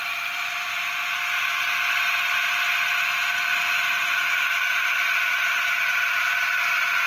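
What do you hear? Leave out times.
Zimo 645R sound decoder in a Heljan OO-gauge Class 28 Co-Bo model playing its recorded Crossley two-stroke diesel engine sound through the model's small on-board speaker as the locomotive runs. The sound is thin.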